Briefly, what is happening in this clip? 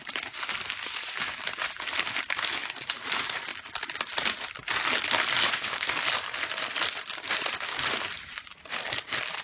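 Plastic crinkling and rustling as a diamond painting canvas in its protective plastic film is handled and folded back up for its packaging.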